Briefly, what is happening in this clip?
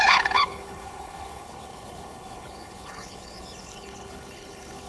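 A pair of common cranes calling.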